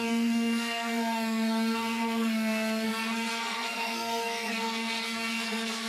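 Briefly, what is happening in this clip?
Handheld electric palm sander running steadily against bare, paint-stripped wood: a constant motor hum over a gritty sanding hiss.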